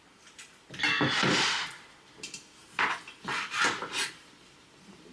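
Kitchen work noises from dishes and utensils on a worktop. A scraping, rustling handling sound starts about a second in, a sharp click comes about three seconds in, and a few short knocks follow.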